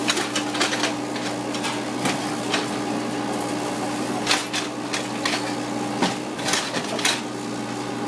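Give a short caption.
Kobelco SK30SR mini excavator's engine running steadily while its mini crusher attachment bites into a concrete wall, with irregular sharp cracks and crunches of breaking concrete.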